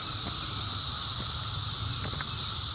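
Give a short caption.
Chorus of 17-year periodical cicadas: a continuous high-pitched drone with a fainter, lower steady hum beneath it, growing gradually louder.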